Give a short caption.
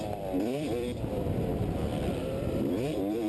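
Yamaha YZ250 250cc two-stroke dirt bike engine under hard riding. The pitch climbs again and again and drops back as the rider opens and closes the throttle.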